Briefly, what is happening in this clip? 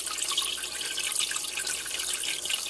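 Aquarium water trickling and bubbling steadily, a dense patter of small drips and pops.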